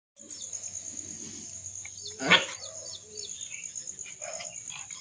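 Steady high-pitched insect chirring with faint bird chirps, and one short loud dog vocalisation about two and a half seconds in from two young dogs play-fighting.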